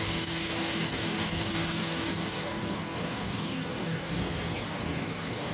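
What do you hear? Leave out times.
Steady machine noise.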